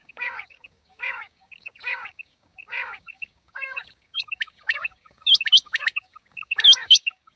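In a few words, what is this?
quail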